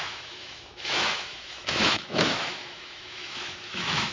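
A leaf rake swept through fallen leaves in repeated swishing strokes, about one a second.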